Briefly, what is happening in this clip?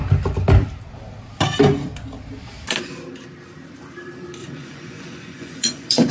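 A kitchen knife chopping fresh herbs on a wooden cutting board in a few sharp strokes.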